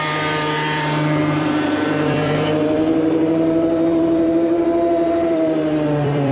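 Electric benchtop thickness planer running with a high motor whine while a wooden blank passes through the cutter head with a loud planing hiss. The hiss cuts off abruptly about three seconds in as the board leaves the cutter. The motor pitch then climbs as it unloads, and sags again near the end.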